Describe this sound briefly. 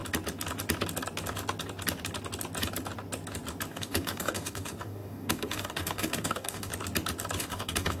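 Fast, continuous typing on a Ducky Zero DK2087 mechanical keyboard with clicky blue switches, each keystroke a sharp click, broken by a few short pauses.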